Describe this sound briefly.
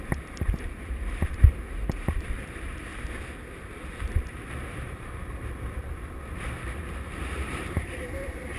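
Longboard wheels rolling down an asphalt road, with head wind buffeting the microphone in a steady rushing rumble that slowly eases.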